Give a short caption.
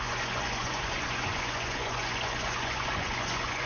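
Steady trickling and splashing of running water from a small backyard waterfall.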